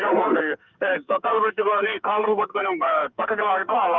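Speech only: a correspondent's live phone report, a voice talking without pause, thin and narrow in tone as heard down a telephone line.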